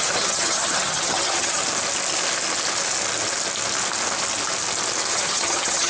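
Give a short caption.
Chopped radish greens frying in a kadhai in the water they have released, giving a steady, faint sizzle and hiss.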